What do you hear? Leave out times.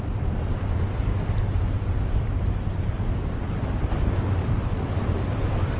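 Waves washing against the rocks of a jetty, a steady rushing noise, with wind buffeting the microphone in a low rumble.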